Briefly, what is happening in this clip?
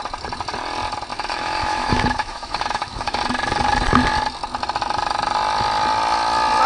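Motorized bicycle's small two-stroke engine running under way.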